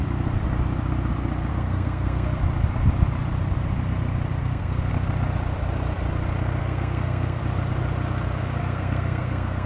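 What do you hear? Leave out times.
Light aircraft piston engines idling steadily on the ground.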